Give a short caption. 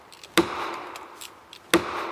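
An axe hammering plastic felling wedges into the back cut of a back-leaning spruce.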